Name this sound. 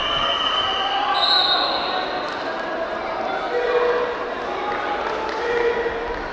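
crowd voices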